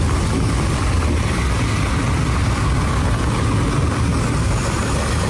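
Cars and a minivan driving slowly through muddy floodwater on the street, engines running and tyres splashing through the water, over a steady, dense rush of noise.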